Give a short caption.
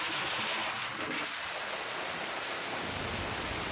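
Motorcycle engines revving hard together: a loud, steady, noisy blare.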